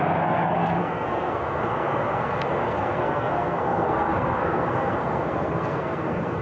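Jet engines of a Southwest Boeing 737 on its landing rollout, loud with a steady low drone, cutting off about a second in. After that, a quieter, steady jet engine hum from an Airbus A319 moving slowly along the runway at a distance.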